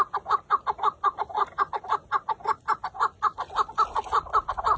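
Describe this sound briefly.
Chukar partridges calling, a rapid run of repeated clucking chucks.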